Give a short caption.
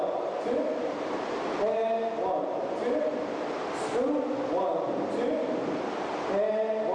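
Voices going on almost without a break, with a roomy echo.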